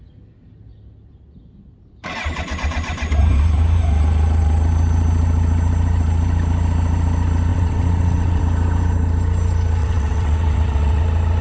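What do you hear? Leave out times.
1994 BMW K1100's four-cylinder engine being started after its oil change.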